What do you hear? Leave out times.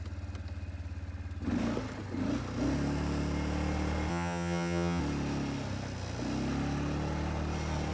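Four-wheeler (ATV) engine running as the machine is ridden, picked up by a phone on board.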